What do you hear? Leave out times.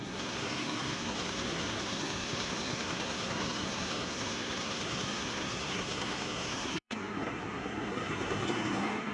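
Multi-head industrial embroidery machines running: a steady mechanical noise over a low hum.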